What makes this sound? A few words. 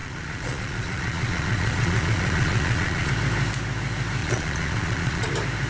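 welder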